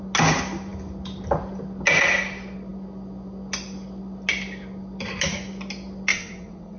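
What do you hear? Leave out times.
Metal spoon clinking against a glass jar while scooping out thick sea moss gel.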